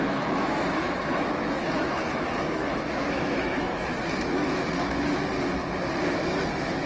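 Supercross motorcycles racing round the stadium, their engines merging into one dense, continuous loud noise.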